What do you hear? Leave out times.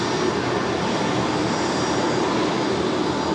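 Bombardier CRJ-200's two rear-mounted GE CF34 turbofans running at taxi power: a steady jet whine and rush.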